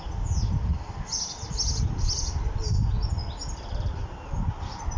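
Small birds chirping and twittering, many short high calls throughout, over a low rumble.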